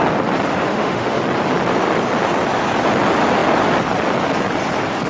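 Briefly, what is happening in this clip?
Wind rushing over the microphone of a moving motorcycle, mixed with the Harley-Davidson Sportster 1200's air-cooled V-twin engine and road noise.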